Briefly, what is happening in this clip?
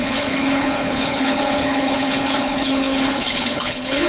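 Blizzard wind whistling through an old house, a steady held moaning tone with overtones.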